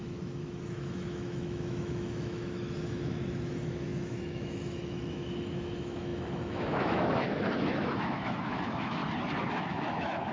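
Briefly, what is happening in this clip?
Twin jet engines of an F-117 Nighthawk running with a steady tone under the engine noise.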